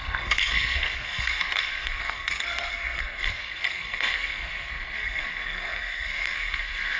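Ice hockey skate blades scraping and carving the ice in a steady hiss, with a few sharp clacks, the loudest just under half a second in.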